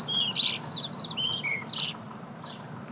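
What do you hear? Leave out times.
A small songbird singing: a quick flurry of high chirping notes.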